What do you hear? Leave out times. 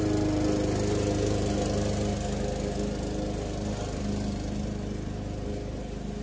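Craftsman walk-behind gas lawn mower running steadily while cutting long grass. Its engine hum swells and eases several times as it is pushed back and forth.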